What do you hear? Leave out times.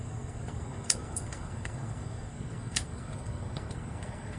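Hand pruning shears snipping through a nectarine scion stick.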